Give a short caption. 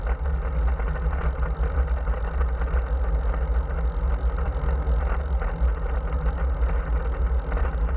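Steady wind rush and buffeting on the microphone of a camera mounted on a moving road bike's handlebars, with the hum of the tyres rolling on asphalt underneath. It goes on evenly, without a break.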